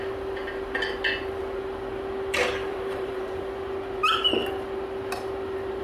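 A pet monkey gives one short, high squeak about four seconds in, over a steady hum, with a few light clicks and knocks.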